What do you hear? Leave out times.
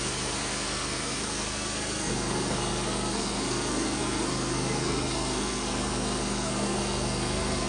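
Wood-Mizer LT35 portable band sawmill running steadily, its engine driving the band blade through a Douglas fir log.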